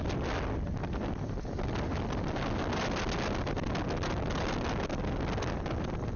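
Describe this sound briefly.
Heavy wind rushing and buffeting over the microphone of a camera riding on a moving motorcycle.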